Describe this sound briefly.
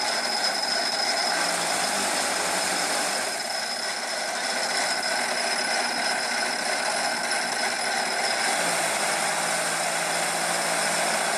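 Electric chaff cutter running, chopping hand-fed rice straw and blowing the chaff out of its spout, with a steady high whine.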